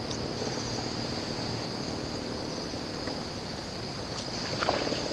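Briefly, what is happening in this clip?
Steady high-pitched insect chorus.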